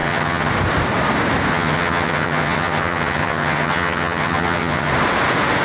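Heavy rain pouring down onto corrugated metal roofs: a steady, dense hiss.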